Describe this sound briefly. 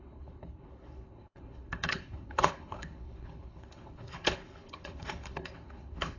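Irregular plastic clicks and knocks as a plastic alarm clock is handled and taken apart: a screwdriver working at its screws and the housing being pried open.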